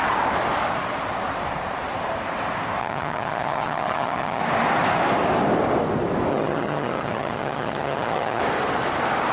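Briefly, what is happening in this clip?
Continuous motorway traffic: the tyre and engine noise of lorries and cars passing, swelling and easing as each vehicle goes by.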